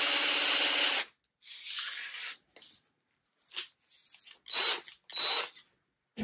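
Cordless drill spinning a metal wardrobe rail chucked in it while a sanding pad is held against the rail: a steady motor whine with sanding hiss that stops about a second in. After that come short scraping and rubbing sounds, two brief louder bursts, and a few knocks near the end.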